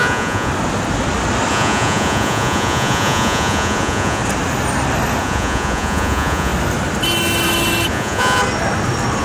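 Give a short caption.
Dense city street traffic: a steady rumble of engines and tyres, with car horns honking several times.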